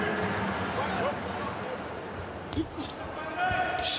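Boxing-arena hall noise: a murmur of spectator voices with scattered short shouts, and a couple of sharp thuds from the ring about three-quarters of the way through.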